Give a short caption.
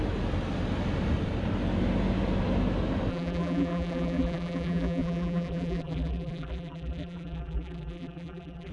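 Diesel engine of a truck heavily loaded with acacia logs, working slowly down a steep dirt track.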